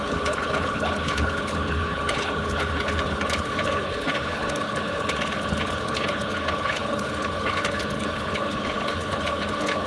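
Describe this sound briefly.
Small electric flat-die biomass pellet mill running steadily while pressing out pellets: an even mechanical hum with a steady high tone and a continuous rapid clicking rattle.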